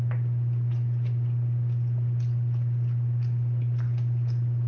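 Steady low hum, with faint scattered clicks and smacks of someone chewing a mouthful of food.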